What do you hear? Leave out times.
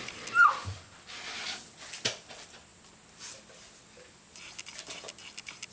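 A dog whining.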